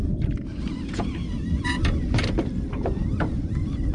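Steady low rumble aboard a small fishing boat, with scattered light clicks and knocks.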